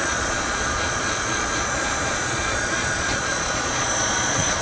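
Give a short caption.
Handheld heat gun running steadily, its fan motor blowing hot air to shrink heat-shrink tubing over a bullet connector.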